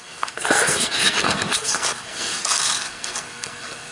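Irregular rubbing and scraping with scattered light clicks: handling noise from the camera being moved in close under the milling machine's table.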